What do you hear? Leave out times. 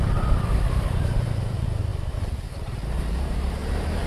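Motorcycle engine running while being ridden, heard from the rider's seat with wind rumbling on the microphone.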